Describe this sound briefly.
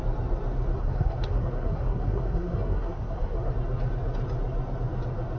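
Camping car driving slowly, heard from inside the cab: a steady low rumble of engine and road noise.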